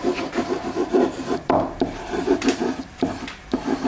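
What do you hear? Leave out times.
Pen stylus scratching and rubbing across an interactive whiteboard as a word is handwritten, with a few sharp taps of the pen on the board.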